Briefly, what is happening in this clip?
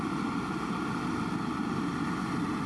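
Diesel engines of single-drum road rollers running steadily as they work over a loose gravel road bed.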